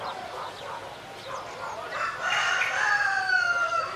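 A loud animal call about two seconds long, slowly falling in pitch, starting about halfway through, after fainter scattered short calls.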